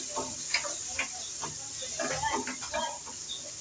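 Spatula stirring and scraping browned onions, garlic, ginger and green chillies around an aluminium karahi in a series of short strokes, over a steady hiss of frying oil.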